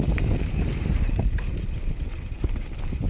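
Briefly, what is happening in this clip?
Downhill mountain bike descending a loose gravel and stone singletrack: tyres rumbling and crunching over the trail, with scattered knocks and rattles from the bike over bumps, and wind buffeting the camera microphone.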